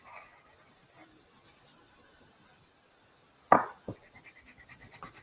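Pencil scratching across paper in quick strokes while drawing circles: a short burst about a second in, then steady rapid strokes from about four seconds in. A sharp knock, the loudest sound, comes about three and a half seconds in, with a smaller one just after.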